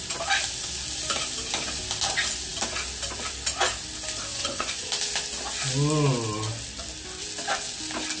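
Spices and vegetables frying in ghee in an aluminium pressure cooker, with a steady sizzle. A thin steel utensil stirs and scrapes them, clicking against the pot at irregular moments.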